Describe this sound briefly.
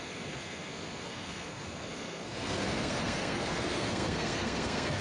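Fast muddy floodwater rushing down a town street, a steady loud noise of torrent water mixed with wind on the microphone.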